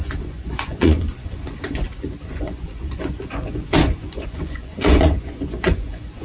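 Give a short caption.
Irregular clicks and knocks of a metal amplifier power-module panel and its small screws and output transistors being handled on a wooden workbench.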